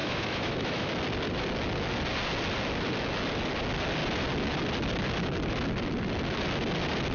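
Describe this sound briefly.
Loud, steady wind buffeting on the microphone of a camera riding in a moving vehicle, with a low vehicle rumble underneath.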